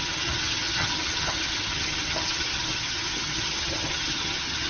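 Cabbage steam-frying in oil under a glass lid: a steady sizzle with a few faint pops, still at the oil-frying stage before the cabbage has given up much of its water.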